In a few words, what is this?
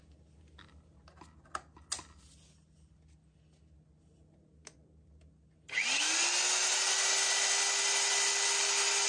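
drill press motor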